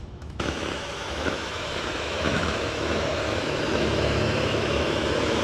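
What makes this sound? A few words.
hand mixer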